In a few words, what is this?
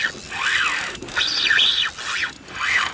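fishing reel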